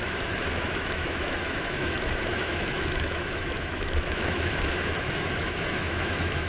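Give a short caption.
Steady wind rush over the camera microphone with tyre noise on asphalt from a bicycle coasting fast down a mountain road.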